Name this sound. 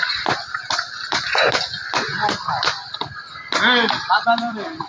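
cracks and shouts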